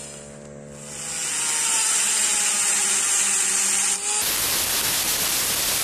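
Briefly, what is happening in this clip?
Flex-shaft rotary engraving machine with a tungsten bit cutting a pattern into the steel of an axe blade made from an old circular saw, giving a steady high whine while the motor's pitch shifts now and then.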